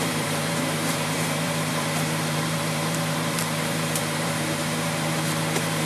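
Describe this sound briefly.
Steady low machine hum.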